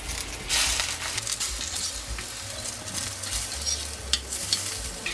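Slices of Korean zucchini sizzling in oil in a stainless steel pan, with a metal spatula scraping against the pan a few times as the slices are turned.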